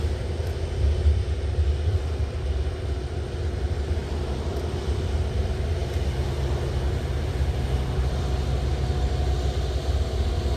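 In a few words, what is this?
freight train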